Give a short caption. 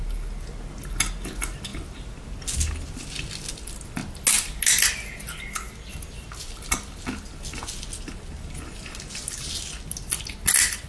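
Roasted salted sunflower seeds in the shell being cracked open between the teeth.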